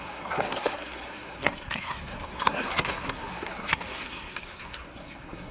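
Shallow seawater splashing and sloshing around hands and a metal rod digging among rocks for hermit crabs, with irregular sharp clicks and scrapes.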